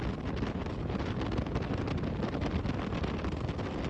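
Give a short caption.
Steady, heavy wind buffeting the microphone on a boat under way across open water.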